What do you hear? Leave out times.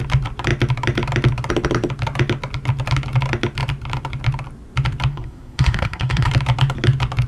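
Fast, continuous touch typing on a mechanical keyboard with stock Drop Holy Panda tactile switches, MT3 keycaps, a brass plate and a foam-filled acrylic case: a dense run of keystroke clacks, broken by short pauses a few times.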